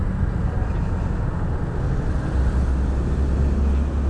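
Small-displacement motorcycle engine running while the bike is ridden slowly in street traffic. A steady low rumble grows stronger about two and a half seconds in.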